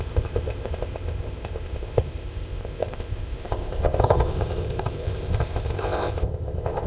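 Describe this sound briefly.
Passing road traffic, cars and a bus, with a steady low rumble.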